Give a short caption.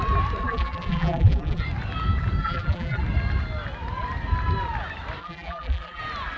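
Several voices shouting and calling out across an open field, some in long drawn-out calls, over a low gusting rumble of wind on the microphone.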